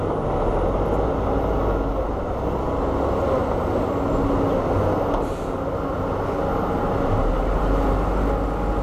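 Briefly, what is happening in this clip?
Heavy diesel engine of a loaded Hyundai dump truck running with a steady rumble.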